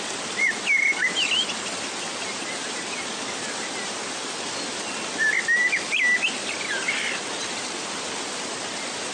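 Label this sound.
songbird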